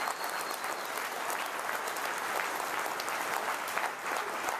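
Audience applauding steadily, a dense crowd of many hands clapping.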